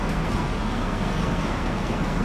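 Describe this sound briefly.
Steady low rumble and hiss of vehicles and machinery around a moored ferry.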